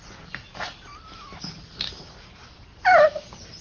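Dogue de Bordeaux puppies about three weeks old whimpering while being handled. A faint wavering squeak comes about a second in, then a loud high-pitched squeal that falls in pitch about three seconds in, and another starts just at the end.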